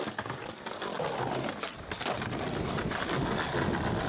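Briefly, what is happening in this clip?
Skateboard wheels rolling over rough concrete, broken by several sharp clacks of board pops and landings, and a board grinding along a concrete ledge.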